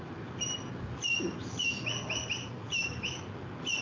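Short high-pitched chirps repeating about three times a second, often in pairs, over faint room hiss.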